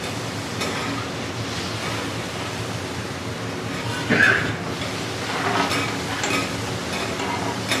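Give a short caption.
Scallops and sliced vegetables sizzling on a hot steel teppanyaki griddle while two metal spatulas scrape and clack against the plate.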